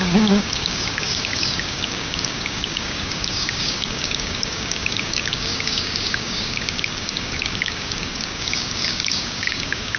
Faris Caves, Kanopolis, Kansas - Outside the Caves
About six feet from the entrance to the center cave, a rivulet runs past. A fly buzzes nearby a couple of times. Birds, wind and cicadas can also be heard from outside. Stereo mics (Audiotalaia-Primo ECM 172), recorded via Olympus LS-10.
KS, USA, 3 September 2017